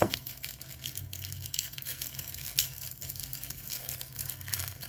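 Clear plastic packaging crinkling and crackling as hands squeeze and pull at it to open it, with a sharp snap about a quarter second in and another near the three-second mark.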